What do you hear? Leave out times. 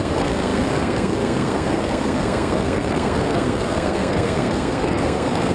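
Steady wind noise rushing over the microphone of a vehicle-mounted action camera at road speed, mixed with tyre noise from the road surface.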